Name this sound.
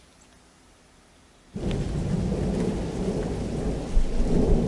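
thunderstorm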